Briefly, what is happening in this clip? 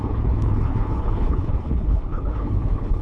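Honda X-ADV's 745 cc parallel-twin engine running steadily at road speed, with heavy wind noise.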